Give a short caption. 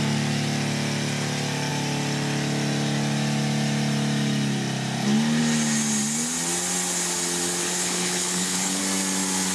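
Motorcycle engine driving a homemade band sawmill, running steadily with a high hiss from the band blade.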